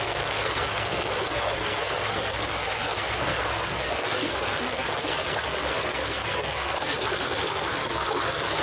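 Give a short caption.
Small, shallow stream running fast over riffles, a steady rushing of water.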